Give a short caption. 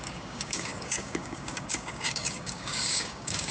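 Plastic model-kit sprues being handled on a cutting mat: light clicks, taps and rubbing of plastic parts against each other and the mat.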